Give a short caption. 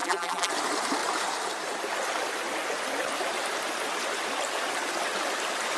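A shallow river running over rocks and stones makes a steady rush of water.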